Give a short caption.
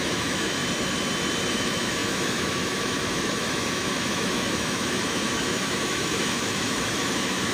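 Boeing 777 turbofan jet engines idling: a steady, even rush of engine noise with a thin, steady high whine over it.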